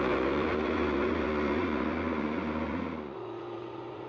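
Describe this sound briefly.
The Rotax 912ULS engine and propeller of a Just Aircraft SuperSTOL running at high power as the plane takes off and climbs out. It is loud and steady.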